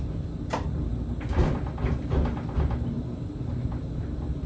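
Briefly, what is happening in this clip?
Tram pulling away, heard from inside the driver's cab.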